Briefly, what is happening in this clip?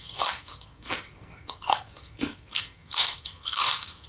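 Close-up crunching and chewing of fried papad (crisp lentil wafer): sharp, crackly bites that come in several loud clusters, with quieter chewing clicks in between.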